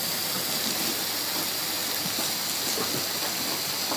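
Steady hiss of a lawn sprinkler's water jet spraying over grass.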